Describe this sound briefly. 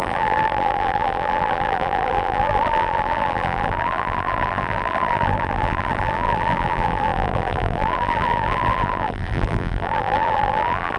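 Stealth Bomber electric bike riding fast on asphalt: a steady whine that drifts up and down in pitch with speed, over a heavy rush of wind on the microphone.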